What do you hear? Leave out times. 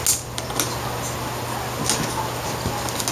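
Sharp plastic clicks and snaps as the black plastic frame of an LCD panel is worked loose from its clips.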